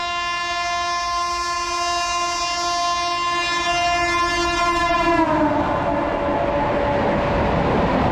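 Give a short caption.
An express train holds a long multi-tone horn as it approaches at speed.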